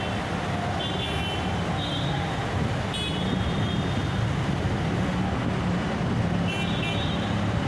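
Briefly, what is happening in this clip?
Slow traffic on a flooded road in heavy rain: a steady wash of engine, rain and water noise, with short vehicle horn toots several times.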